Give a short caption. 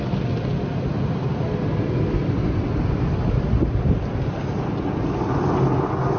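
Automatic car wash heard from inside the car: rotating brushes and water spray washing over the windshield and windows, a steady rushing with a low machine hum.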